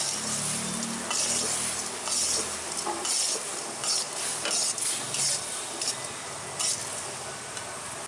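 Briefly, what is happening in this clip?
Jaggery syrup boiling hard in a metal pan, bubbling and crackling steadily.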